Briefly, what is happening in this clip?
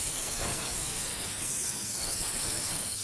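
Steam jetting from the hand-held lance of a Scarpavapor No Limits shoe-cleaning machine onto a shoe: a loud, steady hiss.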